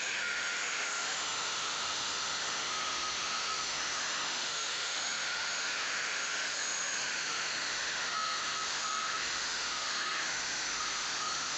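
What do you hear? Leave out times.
Electric power sander running against a concrete surface: a loud, steady grinding hiss over a motor whine that wavers slightly in pitch.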